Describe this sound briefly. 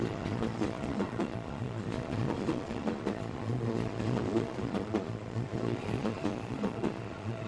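Electric commuter trains pass over a railway level crossing, their wheels clattering on the rails, while the crossing's warning bell keeps ringing.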